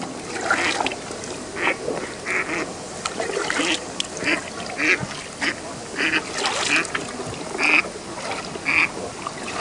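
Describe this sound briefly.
Waterfowl calling, faint.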